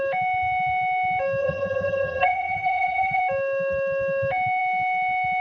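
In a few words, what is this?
level crossing alarm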